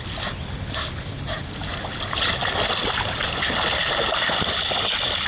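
Water splashing as a dog runs through shallow creek water, starting about halfway in and going on as a busy, noisy rush.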